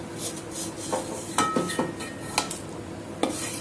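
A wooden spatula scraping and tapping in a dry metal kadai while stirring roasting green cardamom pods. It goes in irregular scrapes and knocks, about half a dozen over the few seconds.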